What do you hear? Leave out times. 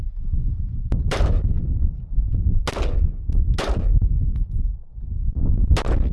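Five semi-automatic shots from an AR-15 rifle chambered in 223 Wylde with a 16-inch barrel.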